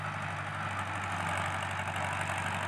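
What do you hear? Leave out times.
Ford 6640 tractor's diesel engine working hard while pushing soil with its front blade, with a loud exhaust note.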